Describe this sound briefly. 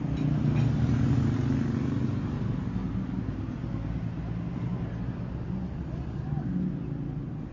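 Street traffic going by.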